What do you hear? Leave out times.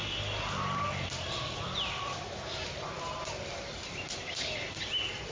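Open wood fire crackling with scattered sharp pops, over birds calling in short whistles and quick downward-sliding notes.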